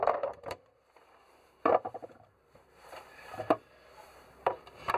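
Several sharp knocks and clatters as galley lids and lockers in a yacht's cabin are opened and handled, with a light rattle of their contents. Four or five separate knocks, with quieter rustling between them.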